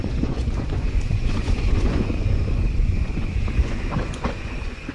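Electric mountain bike rolling down a dirt trail: wind buffeting the microphone, tyres running over dirt and small stones, and scattered clicks and knocks from the bike over bumps. It gets quieter near the end.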